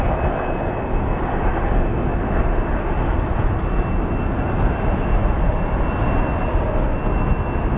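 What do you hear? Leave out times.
Jet airliner engines running.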